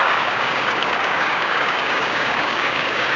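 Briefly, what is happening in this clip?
Garden-scale model train running along its track, heard from on board: a steady rolling rattle of wheels on rail that swells and eases.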